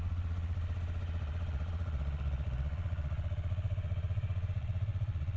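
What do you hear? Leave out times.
2014 Kawasaki Ninja 650's 649 cc parallel-twin engine idling steadily through its stock exhaust.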